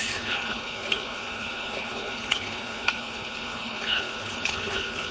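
Close-up eating sounds of someone chewing grilled fish, with a handful of small, sharp mouth clicks and smacks over a steady electrical hum.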